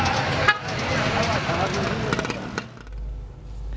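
A crowd of men talking over one another outdoors, with street and vehicle noise behind them. About three seconds in it gives way to a quiet, low room hum.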